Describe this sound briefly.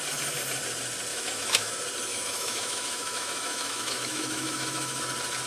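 LEGO Power Functions electric motor driving the hauler's winch through plastic gears.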